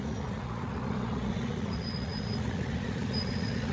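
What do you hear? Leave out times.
Bugatti Veyron 16.4's quad-turbocharged W16 engine running at low revs as the car pulls away.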